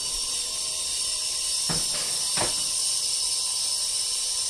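Steady high-pitched hiss, with two faint brief knocks about two seconds in.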